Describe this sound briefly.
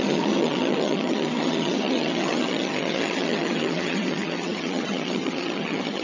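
Moving passenger train heard from inside the carriage at an open, barred window: a steady running noise of wheels on track and rushing air.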